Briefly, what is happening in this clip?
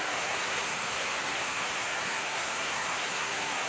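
Steady rush of a shallow, rocky river running over boulders.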